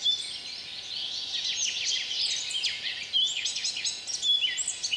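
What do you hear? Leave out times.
Several songbirds singing at once: many overlapping high chirps and trills with no pause.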